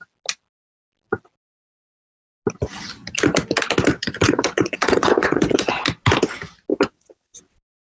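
Typing on a computer keyboard: a few single key clicks, then a fast burst of typing from about two and a half seconds in that stops about four seconds later, followed by a couple more clicks.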